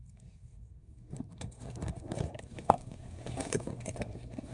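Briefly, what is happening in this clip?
Hands rummaging through a zippered purse.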